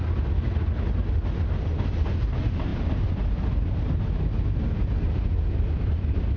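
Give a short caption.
Freight train's covered hopper cars rolling past: a steady deep rumble of steel wheels on the rails, with faint scattered clicks.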